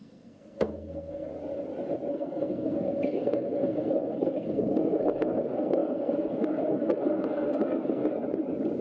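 Sound-design texture in a composed soundtrack: a sharp click about half a second in, then a dense, grainy noise with no clear pitch that swells louder over several seconds and holds.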